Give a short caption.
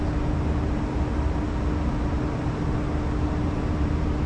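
Steady hum of a Singapore MRT train standing at a platform with its doors open, its electrics and ventilation giving a low rumble and a held tone.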